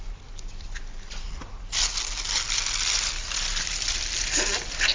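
Crinkling, rustling noise starting about two seconds in, with a few sharp clicks near the end.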